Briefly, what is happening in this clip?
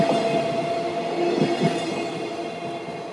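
A pair of JR EF65 electric locomotives.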